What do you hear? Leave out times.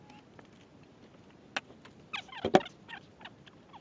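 Dishes and utensils clinking and knocking in a kitchen sink during washing up: scattered sharp clinks, thickest in two busy stretches.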